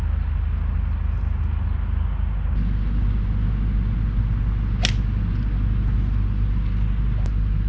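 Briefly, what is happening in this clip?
Golf clubs striking balls.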